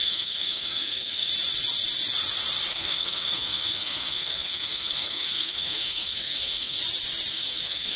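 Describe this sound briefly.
Steady, high-pitched drone of an insect chorus in summer woodland, unchanging throughout.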